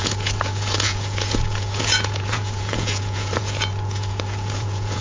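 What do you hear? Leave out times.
Blocks of gym chalk crushed and crumbled between bare hands in a glass bowl: irregular crunching and crackling of breaking chalk and powder, with a sharper snap now and then, over a steady low hum.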